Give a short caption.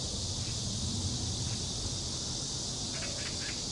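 A dense, steady chorus of cicadas buzzing high and shrill, with a bird's short chirps in little clusters now and then. Wind rumbles on the microphone underneath.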